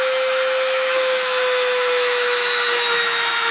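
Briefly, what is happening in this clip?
Compact trim router running at high speed with a steady, high whine.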